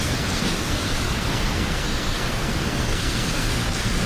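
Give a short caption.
Heavy rain falling steadily.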